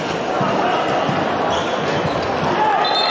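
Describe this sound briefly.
A handball bouncing on an indoor court under a steady arena crowd murmur.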